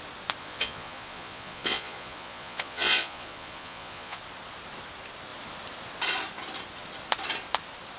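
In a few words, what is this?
frying food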